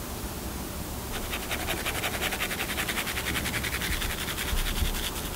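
Fine-mesh sieve being shaken over a glass bowl, sifting a flour mixture through the mesh with a quick, even run of soft rasping strokes. It starts about a second in and stops near the end.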